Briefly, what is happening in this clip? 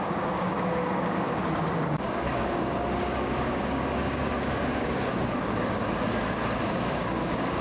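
Road traffic: heavy trucks and cars passing on a multi-lane highway, a steady mix of engine and tyre noise.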